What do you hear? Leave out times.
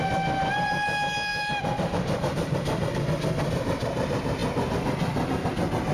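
Steam locomotive running past with a steady rush of running noise.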